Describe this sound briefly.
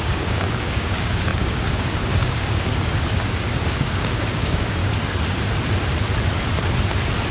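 Steady rain falling on tall grass and a leafy tree, a constant even hiss with a low rumble underneath.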